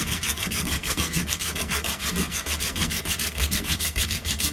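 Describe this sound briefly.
Hand sanding in back-and-forth strokes. First a small dark cylindrical drill part is rubbed with a green abrasive pad in steady rhythmic strokes.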